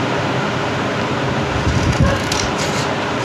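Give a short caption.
Scissors snipping through a folded paper sheet in short partial cuts: a scattering of small clicks over a steady background hiss.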